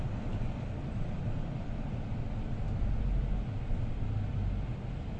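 Setra S415 LE business diesel bus heard from inside near the front, its engine and running noise steady as it drives at low speed. The low rumble swells briefly about three seconds in.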